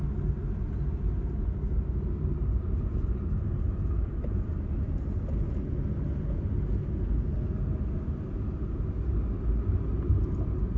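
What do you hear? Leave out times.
Steady low rumble of a road vehicle driving on a paved road, engine and tyre noise running on without change.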